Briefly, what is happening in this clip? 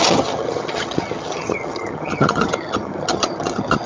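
Hands working on an EV wall charger unit and its cable: scattered sharp clicks and knocks of plastic and fittings being handled.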